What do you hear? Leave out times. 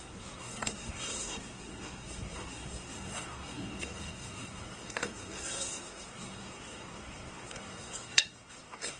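Scraping and rubbing with scattered light clicks, the sounds of eating with a spoon and fork from a plate.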